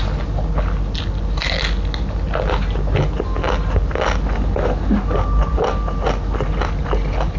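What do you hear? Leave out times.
Close-miked eating: irregular crunchy bites and chewing of a meal of fried salted fish and raw eggplant with rice.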